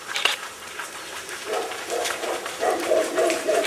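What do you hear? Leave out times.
Footsteps of a group of runners on a gravel track, growing louder as they approach.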